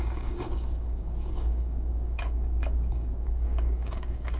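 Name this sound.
coffee grinder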